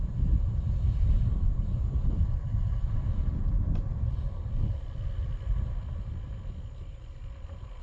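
Wind buffeting the microphone with road noise while a bicycle rides downhill, a loud, uneven low rush that eases off over the last few seconds.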